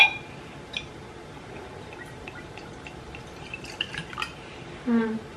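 Liquid poured from a swing-top glass bottle into a drinking glass: faint trickling and dripping, with a short bright sound just after the start.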